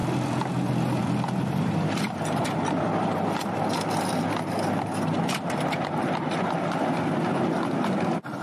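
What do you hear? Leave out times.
Ride-on miniature railway trains running along the track. First comes a steady engine drone as a rake of wagons passes.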